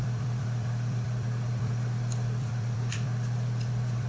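Steady low hum throughout, with two faint snips of hair-cutting scissors a little past two and three seconds in.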